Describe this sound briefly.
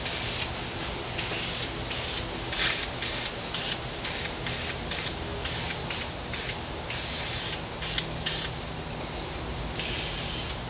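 Aerosol can of Deft lacquer spraying in many short hissing bursts, with some longer sprays mixed in.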